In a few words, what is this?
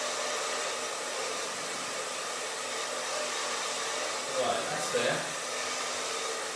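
hair dryer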